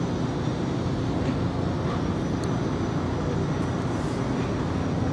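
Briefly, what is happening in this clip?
Sightseeing cruise boat's engine running at a steady cruise, a constant low drone.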